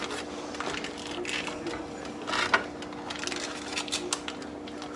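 Plastic wrapping on vacuum-packed salmon fillets crinkling and rustling as it is cut open with a knife, in scattered clicks and crackles over a steady low hum.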